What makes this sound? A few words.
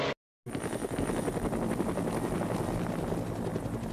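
helicopter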